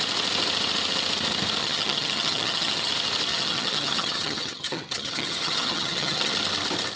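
Sewing machine running steadily as it stitches along a trouser waistband strip, with a brief slow-down about four and a half seconds in; it stops just before the end.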